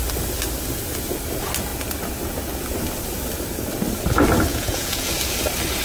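Chopped onions sizzling in a frying pan, with a few light clicks, then raw ground beef tipped in from a plastic container with a soft thud about four seconds in; the sizzle grows louder afterward.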